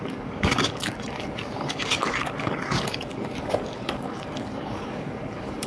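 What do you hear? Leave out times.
Eating sounds: bites into and chewing of crisp battered fried chilli fritters (mirchi pakoda), heard as scattered short crunches and clicks.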